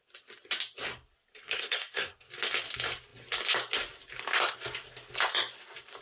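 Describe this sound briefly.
Glitter slime being folded and pressed with the fingers, crackling and popping.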